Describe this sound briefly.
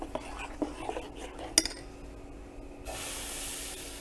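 Sprouts dosa batter sizzling as it is ladled onto a hot non-stick pan.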